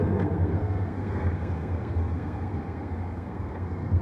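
Steady low hum and background room noise in a large, echoing church, with a sharp click and a fainter second click just after the start.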